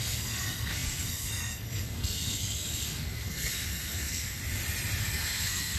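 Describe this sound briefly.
Double-stack intermodal well cars of a freight train rolling past, with a steady rumble and rattle of steel wheels on the rails.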